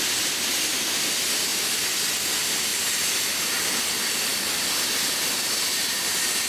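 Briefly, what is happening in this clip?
Loaded freight cars of a rock train rolling through a curve, a steady rumble of steel wheels on rail with thin flange squeal.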